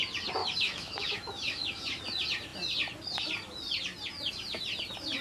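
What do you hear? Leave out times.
A flock of chicks peeping: a dense, continuous chorus of many short, high, falling chirps.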